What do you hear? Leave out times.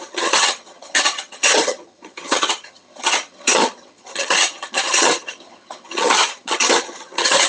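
Metal robot-costume stilt legs of aluminium tube clanking and rattling with every step as they are walked in, their metal bowl-shaped feet knocking on the floor.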